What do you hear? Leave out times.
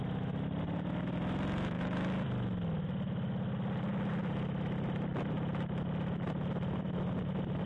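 Motorcycle engine running while the bike is under way.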